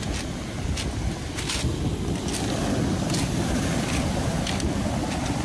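Storm surf on the Black Sea breaking onto a pebble beach: a steady rush of foaming waves with a heavy low rumble, and pebbles clicking now and then in the wash.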